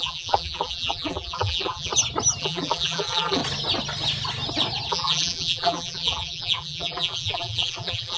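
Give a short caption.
A brood of newly hatched chicks peeping nonstop, a dense chorus of many rapid, high, falling peeps overlapping one another.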